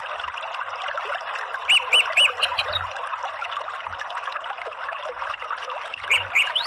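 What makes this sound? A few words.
thrush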